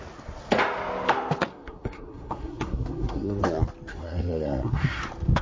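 Skateboarding on concrete: a board grinding along a metal handrail, with several sharp clacks from pops and landings, and wheels rolling between them.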